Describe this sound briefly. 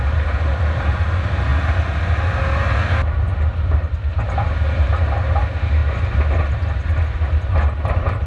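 Long-travel Subaru Outback driven hard over a rocky gravel track, heard onboard: a steady low rumble of its flat-four engine and drivetrain under a rush of tyre and gravel noise, with scattered clattering knocks from stones and the suspension.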